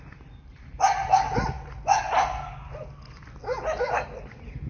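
Stray dogs barking in three short bouts, about one, two and nearly four seconds in.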